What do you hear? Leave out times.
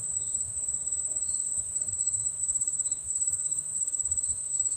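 An insect's high, continuous trill, broken by short regular gaps, over faint low background noise.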